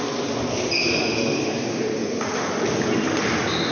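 Table tennis balls pinging as they bounce, a few short separate pings over the steady murmur of a busy hall.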